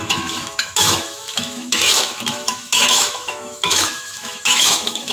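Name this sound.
wok stirring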